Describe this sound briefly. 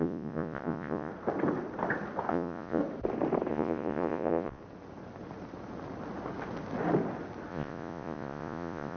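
Commotion on an old film soundtrack.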